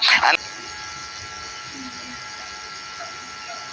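A man's voice says one short word, then a faint steady electrical hum with a few thin steady tones and no other sound for the rest.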